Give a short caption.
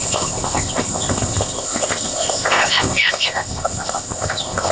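Wild chickens clucking and roosters crowing.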